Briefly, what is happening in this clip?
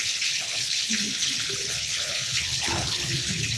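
Steady sizzling hiss of hot oil frying, with scattered soft knocks and scrapes of a spoon mixing in a steel bowl.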